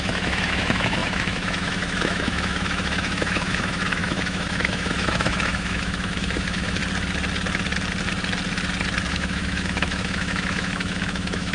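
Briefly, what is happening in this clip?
Concrete mixer truck's engine running steadily while it discharges concrete down its chute into a post hole.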